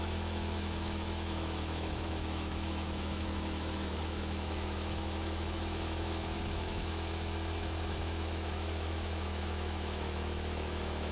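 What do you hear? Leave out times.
Small motorcycle engine running steadily in a low gear while climbing a steep road, with rushing wind noise on the microphone.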